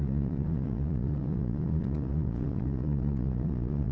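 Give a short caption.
Airbus A330-200's jet engines at takeoff power and runway rumble, heard from inside the cabin during the takeoff roll: a loud, steady, deep roar.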